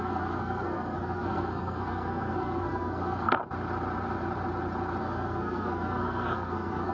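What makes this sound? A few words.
sawmill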